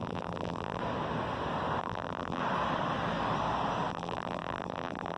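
Steady city traffic noise, an even hiss and rumble without distinct events.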